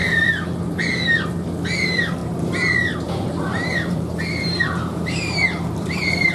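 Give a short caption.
A newly fledged Humboldt penguin chick calling over and over.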